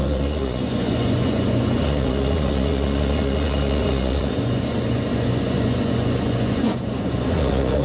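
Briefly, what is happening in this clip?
Crane's diesel engine running, heard from inside its cab, its engine note shifting in pitch a few times while it lifts a steel road roller.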